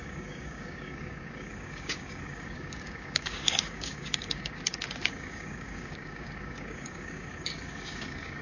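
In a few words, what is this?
medical equipment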